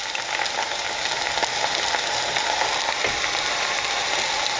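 Steady sizzle with scattered light crackles from a hot pan of rice and oil-tempered onions on a low flame as thick yogurt is poured in. A single dull knock just before the end.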